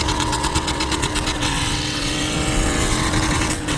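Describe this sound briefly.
Motorcycle with a gutted (baffle-removed) muffler accelerating: after a few short bursts of noise.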